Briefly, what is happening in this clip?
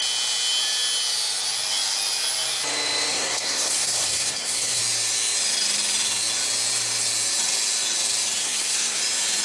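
Power tool scouring rust off sheet metal, running steadily with a dense, gritty hiss.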